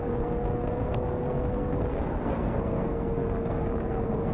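Motorcycle riding at a steady speed: a steady engine note over heavy rushing wind noise. The engine note breaks off for a moment about halfway through, then comes back at the same pitch.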